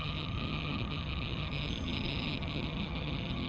新烏日車站, Wuri District - At the station platform
At the station platform, The train arrives, Walk into the car
Taichung City, Taiwan